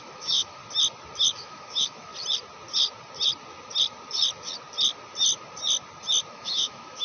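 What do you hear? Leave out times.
Bulbul nestlings begging.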